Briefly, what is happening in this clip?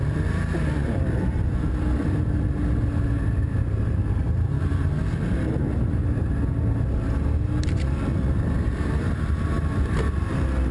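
Snowmobile engine running under way, its pitch rising and falling again and again as the throttle opens and eases off.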